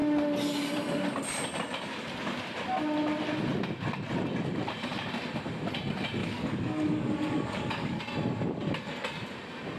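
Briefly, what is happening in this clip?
Sampoorna Kranti Superfast Express passing at speed on the adjacent track.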